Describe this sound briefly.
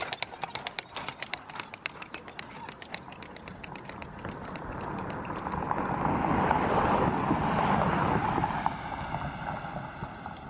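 Horse hooves clip-clopping on asphalt, from horse-drawn carriages.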